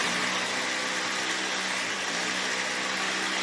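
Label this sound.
drill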